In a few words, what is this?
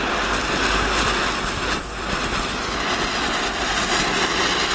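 firework fountain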